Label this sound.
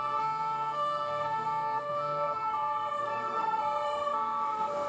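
police siren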